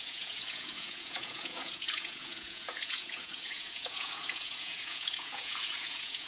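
Kitchen tap running steadily into a sink, with small irregular splashes as a skinned rabbit carcass is rinsed under the stream.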